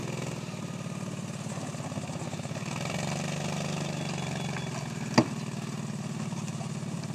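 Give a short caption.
Engines of tracked side-by-side UTVs running and revving under load as they pull a skid house onto a trailer, their pitch rising and falling.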